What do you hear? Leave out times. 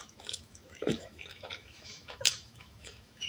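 A person chewing and biting into a slice of pizza close to the microphone: irregular wet mouth clicks and smacks.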